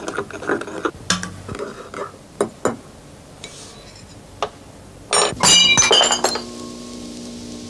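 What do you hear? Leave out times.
Scattered light clinks of a spoon and crockery.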